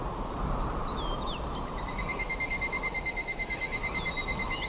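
Outdoor insect chorus: a steady high shrill, joined about two seconds in by a pulsing trill, with a few short chirps over it.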